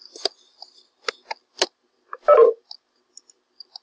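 A handful of sharp, isolated clicks of a computer mouse and keyboard as a subscript letter is typed and formatted, with one brief louder sound about two and a half seconds in.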